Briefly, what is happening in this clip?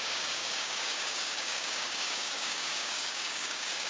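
Jacquard machine and rapier loom running at speed: a loud, dense, steady mechanical clatter.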